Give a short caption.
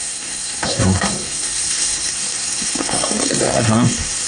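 Sliced mushrooms sizzling in butter and oil in nonstick frying pans over low heat, a steady high hiss.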